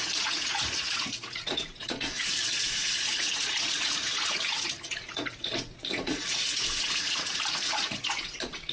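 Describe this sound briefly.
Bathroom sink faucet running, a steady hiss of water with a dog's paw on the lever handle. The stream drops out briefly a few times.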